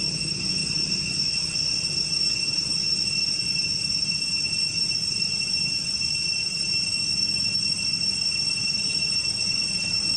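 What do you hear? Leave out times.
Cicadas droning in a steady high-pitched chorus, unbroken throughout.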